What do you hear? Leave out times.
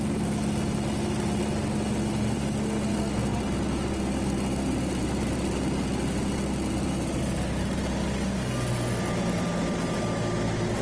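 Single-engine propeller plane's piston engine and propeller droning steadily, heard from inside the cockpit, with the pitch shifting slightly a few times.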